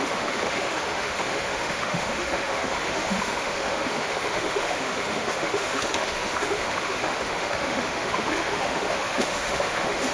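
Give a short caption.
Shallow gravel-bed stream running steadily: a constant rush of flowing water.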